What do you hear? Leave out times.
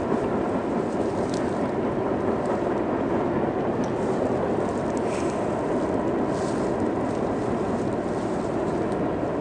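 Long freight train of covered hopper cars rolling across a trestle bridge: a steady rumble of steel wheels on rail, with a few light clicks.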